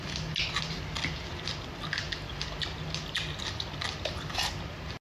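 Close-up crunching of someone chewing crisp raw vegetable, irregular crisp crunches a few times a second; it cuts off suddenly near the end.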